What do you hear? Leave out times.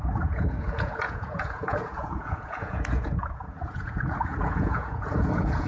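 Choppy sea water slapping against the side of a wooden boat, with wind buffeting the microphone and irregular knocks and clicks against the hull.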